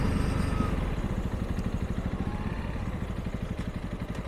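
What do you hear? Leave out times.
Honda CRF300L's single-cylinder engine running as the bike slows for a bend.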